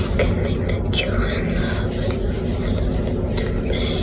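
A wet paper towel rubbing and crinkling against skin in scattered short scratchy strokes, over a steady low room hum.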